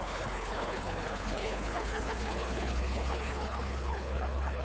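A large vehicle's engine running slowly close by, a low steady rumble that grows louder about halfway through, under the chatter of a crowd.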